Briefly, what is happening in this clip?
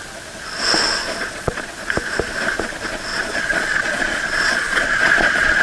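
Bicycle rolling down a rough dirt trail, heard from a camera on the handlebars.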